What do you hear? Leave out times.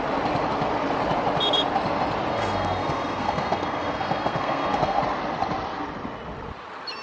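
Passenger trains running past on the line.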